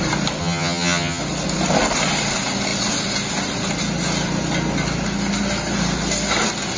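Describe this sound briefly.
Hydraulic excavator's diesel engine running steadily under load while its pulverizer attachment crushes a masonry wall, with scattered cracks and crunches of breaking concrete and brick several times.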